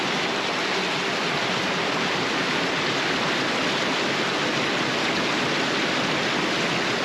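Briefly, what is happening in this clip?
Waterfall pouring: a loud, steady, unbroken rush of falling water.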